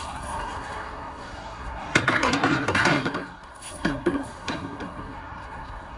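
Metal clanking and clinking of flatbed securement hardware being handled: a dense run of knocks about two seconds in, then two sharper knocks a second or two later, over a steady low rumble.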